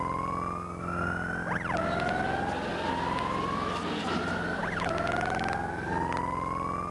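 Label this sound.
siren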